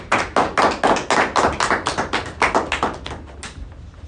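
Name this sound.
clapping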